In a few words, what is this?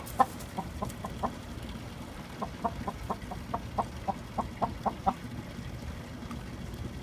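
chicken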